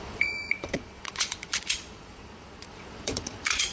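Shot timer giving its start beep for a table-start pistol drill, a short steady beep about half a second in. Then the clicks and clatter of the pistol being snatched up and readied, and a few sharp cracks near the end as it fires.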